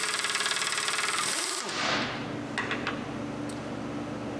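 Impact wrench hammering as it loosens a connecting-rod cap bolt; it runs for about two seconds, winds down and stops, followed by a few light metal clinks.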